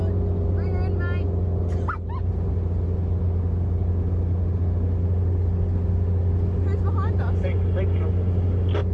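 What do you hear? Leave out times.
Steady low drone of a motorhome's engine and road noise inside the cab at highway speed.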